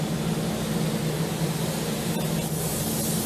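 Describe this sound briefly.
Steady hiss of a gravity-feed paint spray gun, over a steady low hum from the paint booth's air handling.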